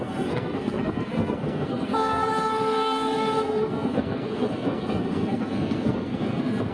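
Passenger train running at speed, heard from a coach window as a steady rush of wheel-on-rail and wind noise. A little over one and a half seconds in, the train's WDP4 diesel locomotive sounds one steady horn blast lasting about a second and a half.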